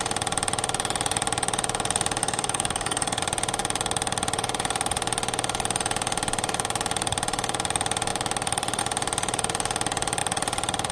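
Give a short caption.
Steady, unchanging machine-like hum with hiss, running evenly through the shot changes with no other events.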